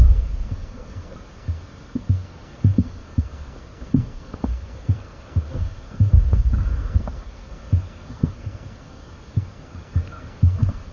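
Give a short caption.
Irregular, muffled low thumps of water slapping an inflatable stand-up paddleboard, carried through the board into a camera mounted on its deck.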